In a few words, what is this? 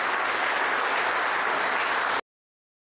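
applause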